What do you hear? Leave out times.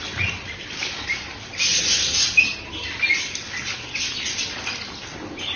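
A flock of Khaki Campbell ducklings peeping continuously as they crowd around their feed dish.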